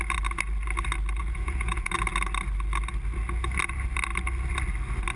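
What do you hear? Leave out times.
An ATV's engine running steadily under way, heard from a camera mounted on the machine, with a constant low rumble and a few brief dips in level.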